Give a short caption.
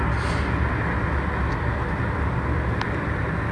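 Steady low rumble of city road traffic.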